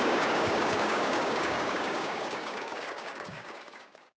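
A roomful of people applauding, a dense patter of hand claps that fades away and cuts off about four seconds in.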